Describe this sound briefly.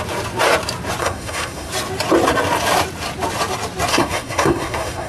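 Rusty steel blower shroud of a Briggs & Stratton model 14 engine being wiggled and pulled loose by hand.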